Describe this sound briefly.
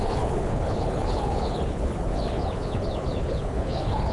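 Desert ambience: birds calling in scattered short chirps and quick trills over a steady low background hiss.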